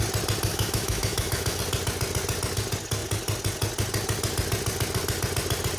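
Homemade metal 3D-printed single-cylinder four-stroke engine running on its own after a pull start. It fires in a fast, even beat of about six a second.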